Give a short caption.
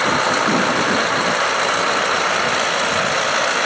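Heavy truck diesel engine running with an uneven low rumble.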